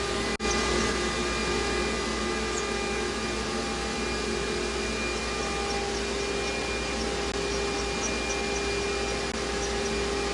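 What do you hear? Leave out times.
CNC router spindle running steadily with a constant high whine, over the even air rush of dust collection drawn through the hose and dust shoe.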